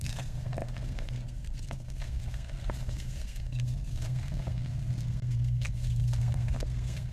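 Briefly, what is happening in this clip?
Black-dyed gym chalk being crumbled and broken apart by hand: scattered dry crackles and crunches. A steady low hum runs underneath.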